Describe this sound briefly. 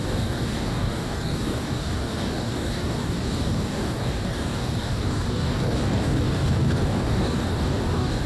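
An RC model SR22 trainer plane in flight, heard from its onboard action camera: a loud, steady rush of wind and propeller noise.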